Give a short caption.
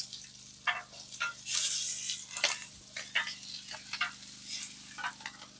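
Sausages and food sizzling on a hot camp griddle, with metal spatulas scraping and clicking against the griddle plate as the food is turned.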